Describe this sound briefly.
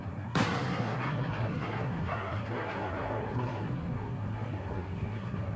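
PzH 2000 155 mm self-propelled howitzer firing.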